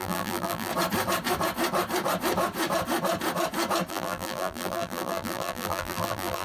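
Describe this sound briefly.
Japanese pull saw cutting through an oak chair leg with rapid, even strokes.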